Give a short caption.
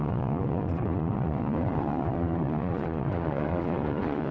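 Lockheed Martin F-35 Lightning II's single turbofan engine at takeoff power.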